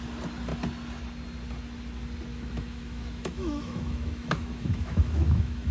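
Hand work on a car's dashboard: two sharp clicks and then a few light knocks and rustles near the end, over a steady low hum.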